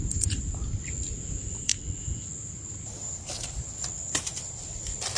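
Aluminium foil packet crinkling and clicking as it is handled and lifted out of campfire coals, after a few scattered clicks earlier on. A steady high insect trill runs behind.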